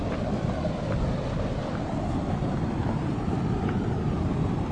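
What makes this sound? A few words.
water flow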